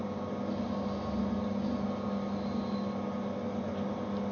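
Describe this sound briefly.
Milling machine running with an end mill cutting along an aluminium block: a steady motor hum under the noise of the cut.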